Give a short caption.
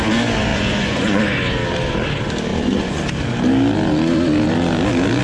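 2024 Beta RR 300 two-stroke enduro bike's single-cylinder engine, heard from on board, revving up and down over and over as it is ridden along a tight dirt trail.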